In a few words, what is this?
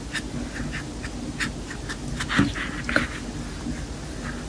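paintbrush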